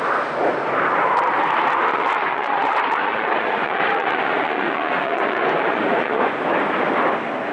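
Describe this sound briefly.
Blue Angels F/A-18 Hornet jets flying past.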